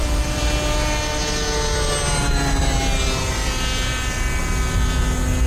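Electric motor and propeller of a 3D-printed radio-controlled model plane whining overhead, the pitch dropping as it passes about two seconds in.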